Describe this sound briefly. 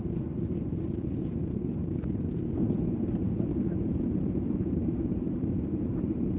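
Cabin noise of a jet airliner rolling along the runway and taxiway after landing.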